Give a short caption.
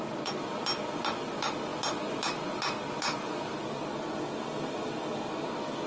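Hand hammer striking a hot steel block on a small Acciaio anvil.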